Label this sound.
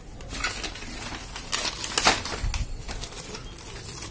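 plastic bag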